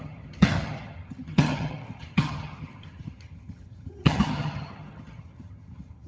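Shotgun shots from the guns on a pheasant shoot: three single shots about a second apart, then a quick pair, each trailing off in a long rolling echo. A dog gives a short whine near the end.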